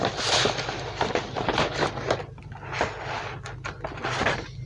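Plastic packaging of craft supplies rustling and crinkling as it is handled and rummaged through, with irregular light clicks and taps.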